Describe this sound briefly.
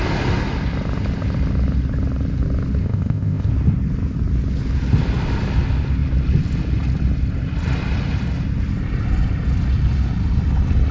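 Wind buffeting the camera microphone: a steady low rumble with soft swells of hiss coming and going.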